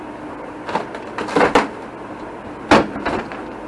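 Wood wall paneling being pulled off the wall by hand, giving a few sharp cracks and knocks as the sheet breaks free; the loudest comes about three seconds in. A steady low hum runs underneath.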